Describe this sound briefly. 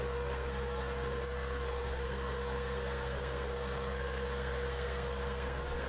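Tractor engine running steadily as it pulls a rotating-bar onion root cutter along the rows, with a steady whine above the engine note.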